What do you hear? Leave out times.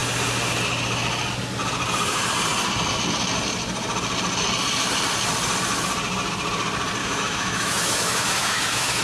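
Utica collarette cutter running as fabric feeds through its rotary slitting blades.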